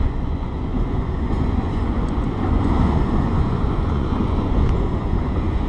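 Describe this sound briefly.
Freight train cars rolling steadily past a grade crossing, a continuous rumble and rattle of cars on the rails.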